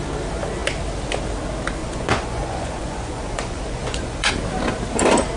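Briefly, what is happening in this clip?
Small clicks and taps of a screwdriver working screws out of the underside of a ThinkPad T500 laptop, scattered and irregular.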